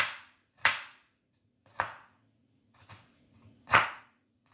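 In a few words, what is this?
knife chopping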